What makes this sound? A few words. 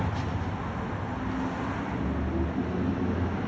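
garbage truck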